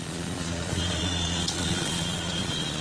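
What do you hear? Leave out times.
Road traffic passing: a steady rumble of engines.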